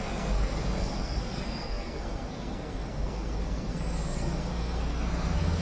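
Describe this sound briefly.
A few brief, high bird chirps.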